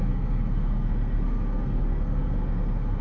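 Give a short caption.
Inside a car's cabin: a steady low rumble of the engine and road.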